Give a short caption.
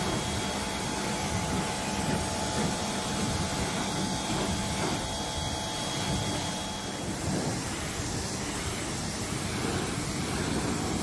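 Craftsman pressure washer running.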